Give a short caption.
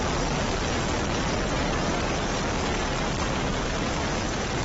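Great Lakes biplane's engine and propeller running in flight, mixed with heavy wind rush over the wing-mounted camera's microphone. Loud and steady throughout.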